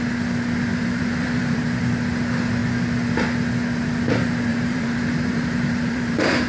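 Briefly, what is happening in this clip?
Window air conditioner running with a steady hum and a constant low tone. A few short knocks sound over it.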